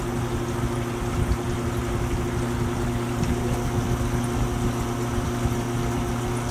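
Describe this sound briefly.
Stock K40 laser exhaust fan running steadily, a hum with a rush of air blowing through a duct into a vane anemometer.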